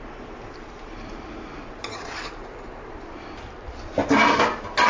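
Glass serving plate scraping and clattering on a granite countertop as it is picked up: two loud scrapes about four and five seconds in, after a brief softer noise about two seconds in.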